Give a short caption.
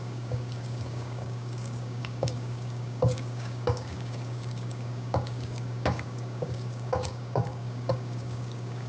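Spatula stirring a thick, wet chicken and rice casserole mixture in a stainless steel mixing bowl.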